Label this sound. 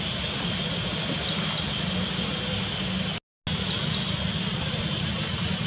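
ambience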